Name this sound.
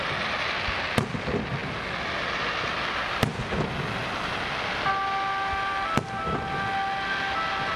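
fireworks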